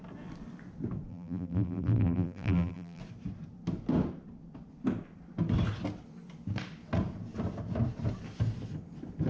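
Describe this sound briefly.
Clear plastic step filter of a Picobrew Z1 brewer being lifted out and slid back into the machine: a string of separate plastic knocks, clunks and scrapes.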